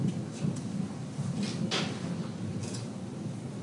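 Scattered light knocks, bumps and rustling of things being handled, with a sharper knock about two seconds in, over a low room murmur.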